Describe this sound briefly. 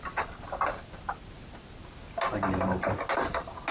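Cardboard Funko Pop box and its plastic insert being opened and handled.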